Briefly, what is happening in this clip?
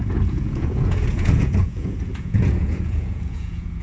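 Dennis Elite 6 refuse truck running with a steady low hum while its Terberg OmniDEL rear lift tips and lowers wheelie bins.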